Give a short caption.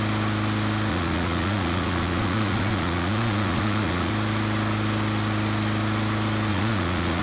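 Honda single-cylinder four-stroke lawn mower engine running at a steady, even speed with no chugging or surging, its updated governor spring fitted and speed set near 3,000 rpm.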